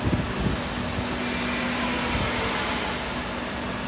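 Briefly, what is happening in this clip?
Large spiral wire fan guard welding machine running: a steady hum with a level low tone under a hiss that swells a few times.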